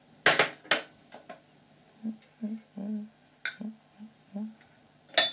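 A metal spoon clinking and tapping against a stainless steel pot while cocoa powder is spooned into it, in a run of small knocks. Near the end a ceramic bowl is set down on the glass-ceramic cooktop with two sharp clacks.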